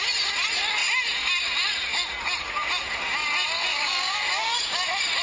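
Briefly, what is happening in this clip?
Nitro RC off-road race cars' small glow-fuel two-stroke engines, whining up and down in pitch again and again as they rev and back off around the track, several pitches overlapping. A low steady rumble runs underneath.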